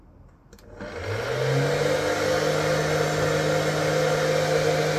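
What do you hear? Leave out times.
A 2200 W hair dryer switched on: a few faint clicks.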